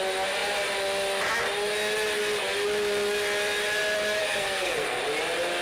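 An engine running with a steady pitched hum; the pitch drifts slightly and dips briefly about four and a half seconds in.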